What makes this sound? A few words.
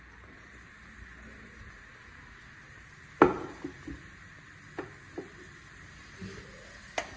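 water tap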